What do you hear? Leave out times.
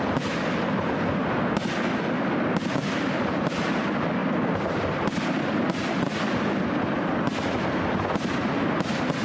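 Aerial firework shells bursting in a dense, unbroken barrage.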